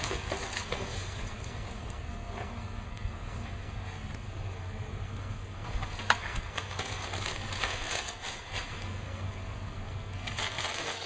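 Hitachi excavator demolishing a cinder-block building: the machine's steady low engine drone under the crunch and clatter of breaking blocks, wood and debris, with a sharp crack about six and a half seconds in and a longer burst of clatter around eleven seconds.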